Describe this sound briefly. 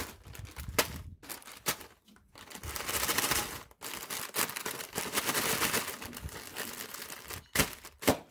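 Foil potato-chip bags crinkling and rustling as they are handled and opened.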